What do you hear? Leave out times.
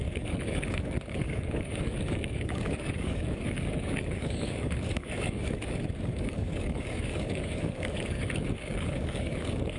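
Mountain bike riding fast over a gravel and dirt track: steady wind buffeting the microphone over the rumble of knobby tyres on loose stones, with frequent rattles and knocks from the bike over bumps.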